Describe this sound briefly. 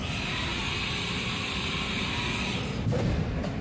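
CNC milling machine.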